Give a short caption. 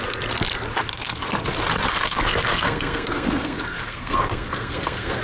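Dry coconut palm fronds and husk crackling and rustling in irregular bursts as gloved hands work a rope around a coconut bunch at the top of the palm.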